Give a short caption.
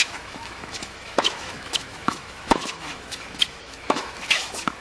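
Tennis rally on a hard court.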